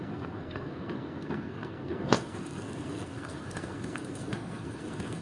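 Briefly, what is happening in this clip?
Steady rain falling, with many small drops pattering and dripping on hard surfaces.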